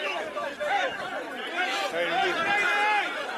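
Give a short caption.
Several men's voices shouting and talking over one another at once, raised and overlapping throughout, as players argue and are pulled apart in a scuffle.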